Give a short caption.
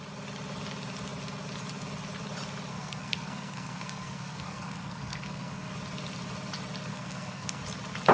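A metal spatula scraping and knocking against a square metal pan while stirring chicken sisig with tofu as it fries.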